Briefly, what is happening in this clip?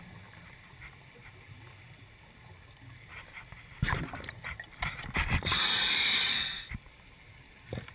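A scuba diver breathing through a regulator underwater.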